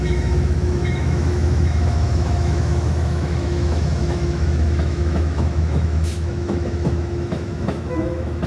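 Passenger train running on the rails: a steady low rumble with a held tone over it and scattered clicks from the wheels. There is a brief hiss about five and a half seconds in.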